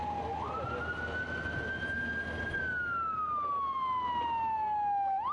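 Pierce fire engine's siren sounding a slow wail: the tone sinks slowly, jumps quickly back up about half a second in, climbs and sinks again, then jumps up once more near the end, over the noise of street traffic. It grows a little louder as the engine approaches.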